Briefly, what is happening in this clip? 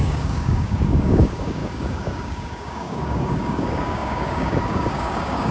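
Heavy vehicle engine, likely a fire truck, running at a low rumble with a thin steady whine over it. A few sharp knocks stand out.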